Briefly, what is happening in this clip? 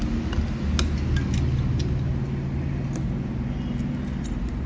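Hand tools clicking and scraping on the metal RAM shield of a Samsung M30s logic board as it is cut away: scattered sharp clicks.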